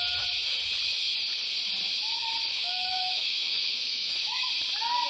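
Steady, high-pitched drone of a cicada chorus. Short hooting whistle calls come through it a few times: near the start, around the middle and near the end.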